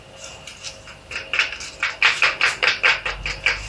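Wet slime mixture of glue, peel-off mask, paint and glitter being stirred in a plastic bowl: quick, even stirring strokes, about five a second. They start faintly a little over a second in and grow louder from about two seconds in.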